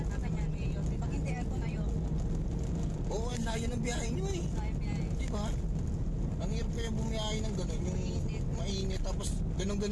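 Steady low rumble of a car's engine and road noise inside a taxi cabin, with people talking over it.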